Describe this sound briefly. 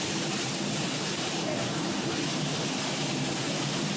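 Steady faint hiss of room tone and recording noise.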